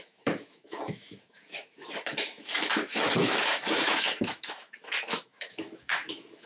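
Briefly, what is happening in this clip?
Packaging rustling, with light knocks and clicks, as items are handled and rummaged through in a parcel box.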